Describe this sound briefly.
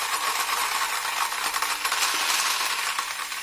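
Electric blender running loudly, blending mango pieces, yoghurt and ice cubes into mango lassi, with the ice rattling inside.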